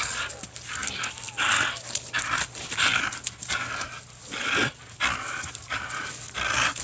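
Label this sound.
dog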